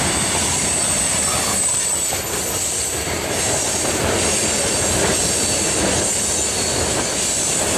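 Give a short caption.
Freight train rolling past close by: a steady rumble and clatter of freight cars on the rails.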